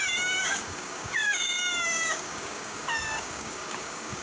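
A house cat meowing three times, each call sliding down in pitch; the middle one is the longest and the last is short.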